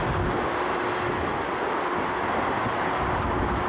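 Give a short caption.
Jet airliner engines running on the airfield: a steady rushing noise with a faint high whine and a lower hum held under it.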